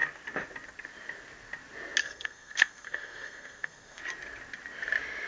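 Light, scattered clicks and taps of a hand tool and metal parts being handled against a Triumph T120R crankshaft, the sharpest about two and a half seconds in, over a faint steady high hum.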